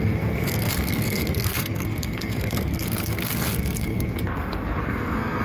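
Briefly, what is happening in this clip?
Plastic packaging crinkling and crackling in short bursts as it is handled, over a steady low background hum.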